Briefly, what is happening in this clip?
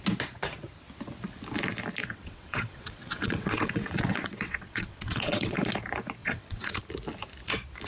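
Thick white slime with small beads mixed in, squeezed, stretched and folded by hand.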